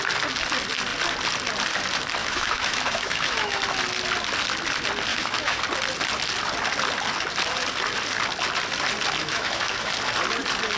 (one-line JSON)
{"title": "Łazienki Królewskie, Warszawa, Pologne - Fontanna Pałac na Wodzie", "date": "2013-08-18 18:26:00", "description": "Fontanna Pałac na Wodzie w Łazienki Królewskie, Warszawa", "latitude": "52.21", "longitude": "21.04", "altitude": "87", "timezone": "Europe/Warsaw"}